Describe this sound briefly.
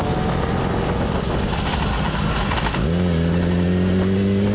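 Yamaha YZF-R6 sport bike's inline-four engine running at road speed under heavy wind rush on the microphone.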